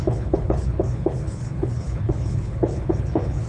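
Dry-erase marker writing on a whiteboard: a quick series of short squeaks and scratchy strokes as letters are written.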